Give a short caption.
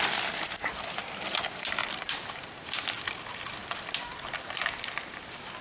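Mountain bike passing on a dirt trail, its tyres rolling over the dirt and gravel with a rising rush.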